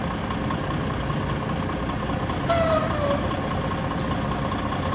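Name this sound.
machinery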